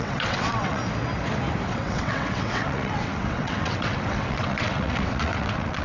a bunch a skateboarders doing their tricks in the empty pool of the fountain.
Poznan, Poland, 2 March 2014, 15:00